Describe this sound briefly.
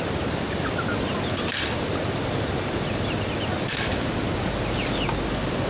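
Dishes being washed by hand in basins.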